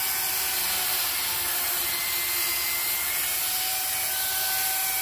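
Corded electric chainsaw running steadily, a motor whine over the rushing noise of the chain, as it works a thick wooden slab.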